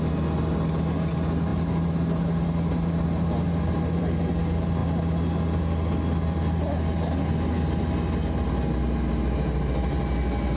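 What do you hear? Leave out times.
Turboprop engines of a small twin-engine airplane running at taxi power, heard from inside the cabin: a loud, steady drone with propeller hum.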